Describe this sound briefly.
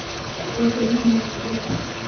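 Pasta being served from a frying pan with tongs.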